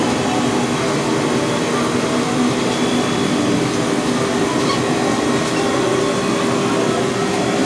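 Kitchen exhaust fan running with a steady drone and a low hum.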